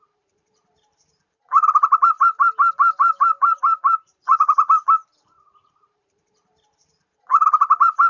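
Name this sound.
zebra dove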